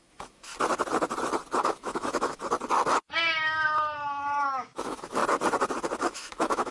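Scratchy scribbling strokes like a marker drawn quickly across paper. Partway through they give way to one long cat meow that sags in pitch at its end, and then the scribbling returns.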